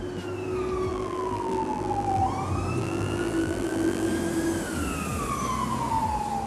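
Emergency vehicle siren wailing: a slow wail that falls in pitch, climbs again about halfway through, then falls once more near the end.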